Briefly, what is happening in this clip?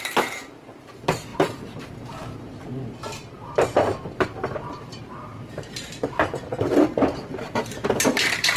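Aerosol spray paint can hissing.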